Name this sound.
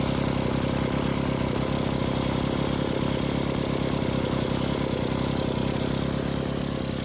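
moped engine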